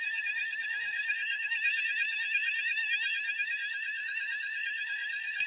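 Banshee Excel fire alarm sounder going off, set off by pressing a manual call point. It gives a loud, fast, repeating rising sweep tone that starts with a click, and there is another click near the end just before it cuts off.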